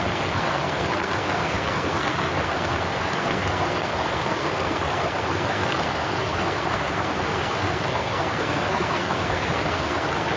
茅埔坑溪, 茅埔坑溼地公園 Puli Township - Stream sound
Stream sound
Zoom H2n MS+XY
Puli Township, 桃米巷11-3號